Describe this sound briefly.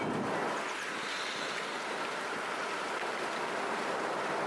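Steady outdoor hiss of wind and river water.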